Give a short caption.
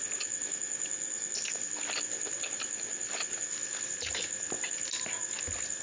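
Close-up eating sounds: chewing with small wet mouth clicks, and fingers working curry and cauliflower rice on a wooden board.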